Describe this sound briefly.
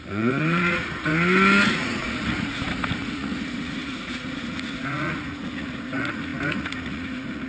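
Snowmobile engine idling low.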